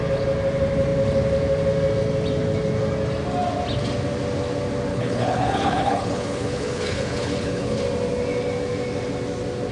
Saint-Paul-Trois-Châteaux, France - Neighbour with two chords
Neighbour playing organ, trucks, children, birds.
Sony MS microphone. DAT recorder.